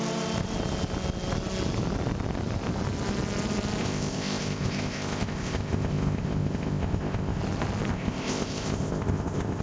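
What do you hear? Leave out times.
Multirotor drone's electric motors and propellers buzzing steadily, with wind rushing on the onboard microphone.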